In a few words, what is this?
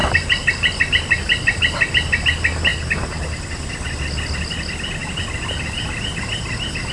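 insect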